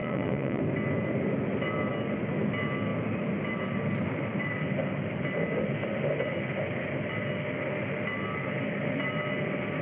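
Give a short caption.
Passenger train heard as a steady running noise with faint high tones that come and go, on a dull-sounding early sound-film track.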